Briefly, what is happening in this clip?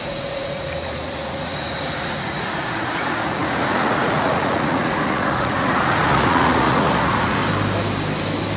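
Street traffic.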